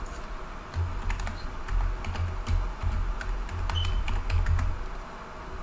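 Typing on a computer keyboard: a run of irregular key clicks. A low hum sits underneath from about a second in until about five seconds.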